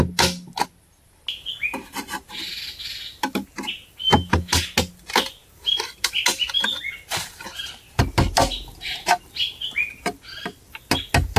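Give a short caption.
Machete driven with a wooden mallet to chop notches into green bamboo poles: bursts of rapid, sharp knocks, several strikes in each burst.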